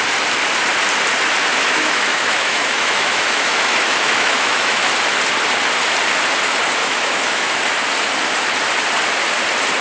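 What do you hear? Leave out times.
Monsoon rain falling steadily on a corrugated metal sheet roof, a dense, even patter.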